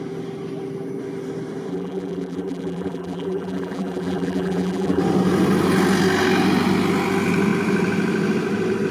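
A motor vehicle passing on a road, its engine sound swelling to its loudest about six or six and a half seconds in and then easing off.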